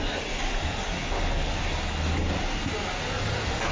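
Low steady hum with faint rattles from small 3 lb combat robots driving about the arena, their weapons stopped. A light knock comes near the end.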